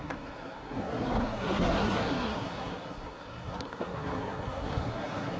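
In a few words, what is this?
ocean waves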